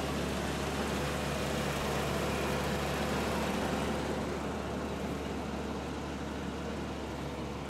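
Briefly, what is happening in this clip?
Side-mount blueberry harvester running steadily as it works along a row: an even, low mechanical drone with a broad hiss.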